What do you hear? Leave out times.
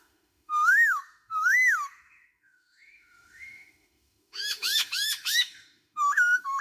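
Black-throated laughingthrush singing.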